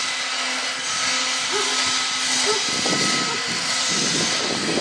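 A steady machine drone with a faint hum. From about three seconds in, a rougher, uneven rumble joins it.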